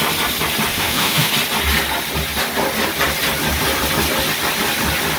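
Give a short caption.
Dog-grooming blow dryer switched on and blowing a steady, noisy rush of air through its hose onto a wet dog's coat to dry it after the bath.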